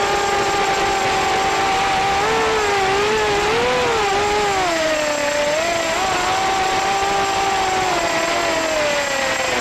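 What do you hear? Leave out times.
FPV racing quadcopter's electric motors and propellers whining, the pitch sliding up and down as the throttle changes.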